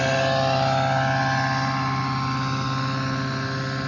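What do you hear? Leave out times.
Truck-mounted sprayer running: a steady droning engine note that grows louder as the truck comes closer, and it is spraying what the walker takes to be disinfectant.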